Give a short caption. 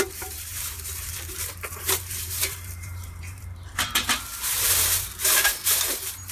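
Clear plastic bag crinkling and rustling as it is pulled off a metal ash catcher pan, with light knocks and clinks of the pan and its wire frame.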